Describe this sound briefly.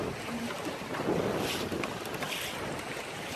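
Wind buffeting the microphone over the rush and slap of choppy waves against the hull of a 19-foot O'Day Mariner sailboat under sail in rough, confused water.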